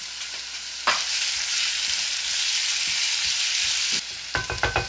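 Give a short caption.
Food sizzling and frying in a pan while being stirred, the sizzle louder in some stretches than others.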